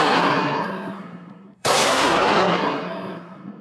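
Pistol shots fired through a car windshield with Sellier & Bellot 147-grain subsonic flat-nose 9mm rounds: two shots about two seconds apart, each with a long echoing decay in a large indoor hall, and the tail of the previous shot at the start.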